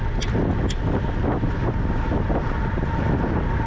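Loud, steady wind rumble on the microphone, with a faint steady tone underneath and a couple of sharp clicks in the first second.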